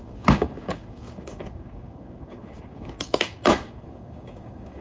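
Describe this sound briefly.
Cardboard advent calendar door being pushed and torn open by fingers: scattered sharp snaps and taps over soft rustling and crinkling.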